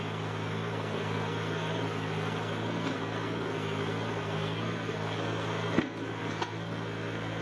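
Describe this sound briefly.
Tractor engine running steadily to drive a backhoe as its bucket digs soil around an old tree stump, with a few sharp knocks from the bucket striking the stump or stones.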